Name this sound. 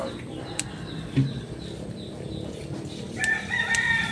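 rooster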